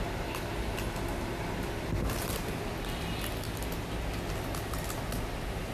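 Fingers handling a Sony Xperia C5 Ultra smartphone: scattered faint taps and clicks on the phone, with a short cluster of louder knocks about one and a half seconds in, over steady room hiss.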